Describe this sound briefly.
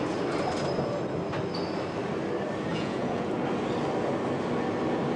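Chicago L rapid transit train running on the elevated Loop structure, heard from the front of the car. A steady rumble carries wheels clicking over rail joints and switches, with a few brief wheel squeals.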